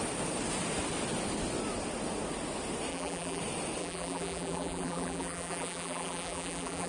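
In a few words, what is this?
sea waves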